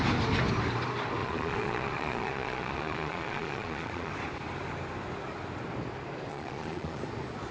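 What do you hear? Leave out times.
Road traffic on a town street.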